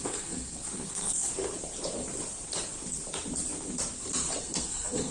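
People chewing popcorn and french fries: irregular soft crunches, mouth smacks and small clicks, several a second.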